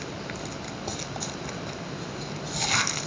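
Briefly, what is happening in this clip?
A hand squeezing and mixing a coarse ground split-chickpea batter with chopped shallots in a bowl.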